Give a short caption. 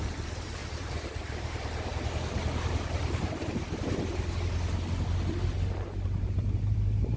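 A vehicle driving slowly on a gravel road, its engine a low steady hum.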